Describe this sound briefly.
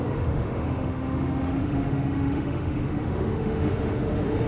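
Mazda rotary (Wankel) engine heard from inside the cabin under hard track driving, climbing in pitch in several long rising sweeps, each broken off by a sudden drop, over a constant rumble of tyre and road noise.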